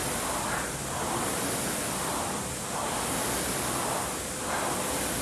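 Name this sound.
rowing machine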